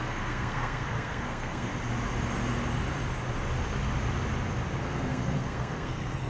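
Street traffic: a jeepney, a small van and motor scooters driving past, over a steady low engine hum.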